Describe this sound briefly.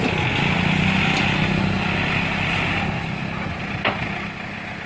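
Yanmar EF514 tractor's diesel engine running steadily as it pulls a disc harrow through dirt and pushes soil with its front blade.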